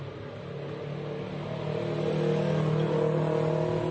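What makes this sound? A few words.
vehicle engine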